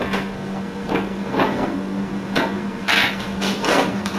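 Drill press running with a steady hum while a freshly sharpened twist bit bites into a galvanized steel electrical box: a string of short metallic scrapes and clinks, about two a second.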